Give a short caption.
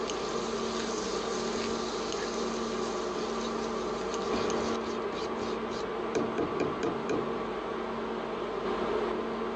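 Induction cooktop humming steadily under a saucepan of melted butter and flour, with faint sizzling and stirring.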